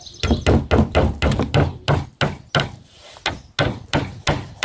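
Claw hammer driving a nail through a wooden roofing batten into a rafter: a long run of sharp strikes, quick at first and then settling to about three a second.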